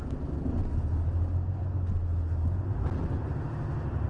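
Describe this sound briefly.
Diesel engine of a two-axle railbus, heard from inside the car as it pulls away and gathers speed.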